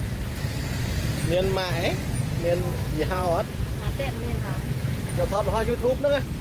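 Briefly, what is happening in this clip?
Busy street-market ambience: scattered voices of people talking nearby over a steady low rumble of road traffic.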